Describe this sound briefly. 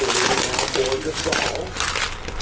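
Foil wrappers of trading-card packs crinkling in short, irregular bursts as they are handled and opened by hand.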